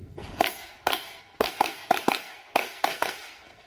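Pistol shots at a USPSA stage: about nine rapid shots, several in quick pairs, starting about half a second in and ending a little after three seconds.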